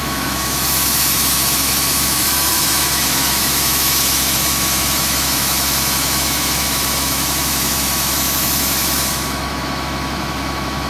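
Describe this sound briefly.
The Caterpillar 3126 inline-six diesel of a Freightliner FL80 truck idling steadily.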